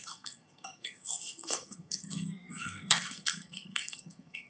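Close-miked chewing and wet mouth smacks while eating a purple ice pop, a scattering of soft clicks and squelches.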